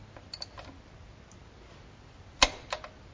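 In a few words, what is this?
ratchet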